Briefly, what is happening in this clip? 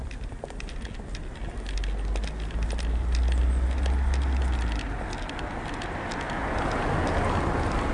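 Many overlapping shoe steps tapping on a paved road as a group walks in procession, with wind rumbling on the microphone.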